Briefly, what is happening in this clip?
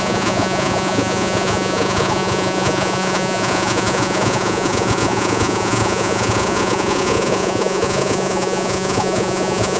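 A small motor running steadily.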